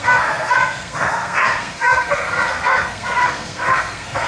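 A Dobermann barking repeatedly in a steady run of sharp barks, about two a second.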